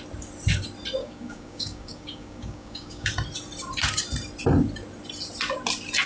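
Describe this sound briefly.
A deck of oracle cards shuffled by hand.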